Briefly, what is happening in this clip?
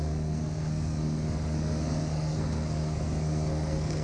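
Cessna 172's piston engine and propeller running steadily in flight, heard from inside the cabin as a loud, even drone at a constant pitch.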